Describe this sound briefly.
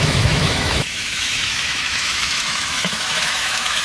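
Pork sizzling in a frying pan on a wood-burning tent stove, stirred with a wooden spoon that gives a few light ticks against the pan.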